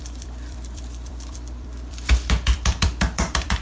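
Low room hum, then from a little over two seconds in a fast run of sharp taps, about seven a second, as a brisket is seasoned with a shaker of coarse salt and black pepper and a gloved hand.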